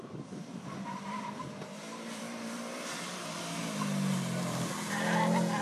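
2007 Subaru Impreza WRX STI's turbocharged flat-four engine revving hard as the car is driven through a cone course, its pitch climbing and dropping with the throttle, with tyre squeal from the turns. It is loudest about halfway through and again near the end.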